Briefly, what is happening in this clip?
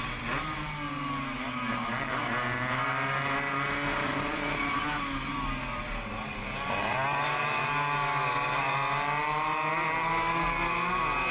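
Suzuki AX100 two-stroke single-cylinder race motorcycles at full throttle, the nearest engine's pitch climbing and dropping again and again through gear changes.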